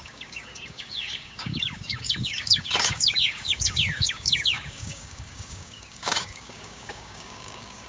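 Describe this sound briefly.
Wild birds calling in the bush.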